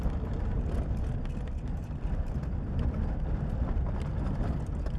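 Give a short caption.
Car driving over a rough unpaved road, heard from inside the cabin: a steady low rumble with frequent small rattles and knocks.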